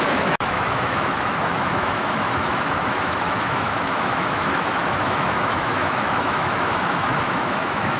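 Steady rush of water from a small stream's rapids. It breaks off abruptly about half a second in and resumes a little quieter, still a steady rushing.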